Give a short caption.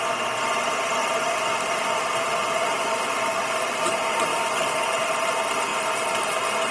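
Drill press running steadily as a twist drill just under 5/8 inch bores a dowel-pin hole through a bevel gear into a spur gear, with a few faint ticks along the way.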